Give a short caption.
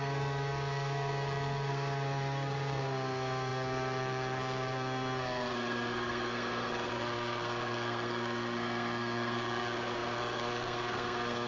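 An RC model airplane's motor, heard close up from a camera mounted on the plane, runs steadily at high power through takeoff and climb: a loud, even drone with many overtones.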